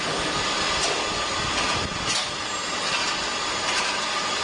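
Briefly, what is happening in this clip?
Plywood production line machinery running: motors and chain-conveyor drives make a steady, dense clatter with scattered sharp clicks.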